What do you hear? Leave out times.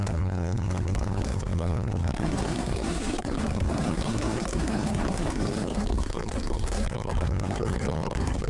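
Small multirotor drone's electric motors and propellers running very loud and steady, heard from a camera mounted on the drone, with a low hum under a broad buzz.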